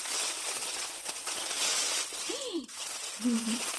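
Plastic mailer bag crinkling and rustling as it is handled and opened by hand, with two brief hummed voice sounds about two and a half and three and a half seconds in.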